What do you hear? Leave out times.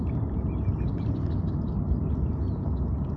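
Mute swans and their cygnets feeding at the water surface, with soft scattered clicks and small splashes as their bills dabble in the water, over a steady low background rumble.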